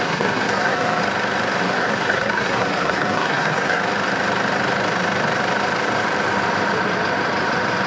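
A vehicle engine idling close by, a steady drone with no change in pitch.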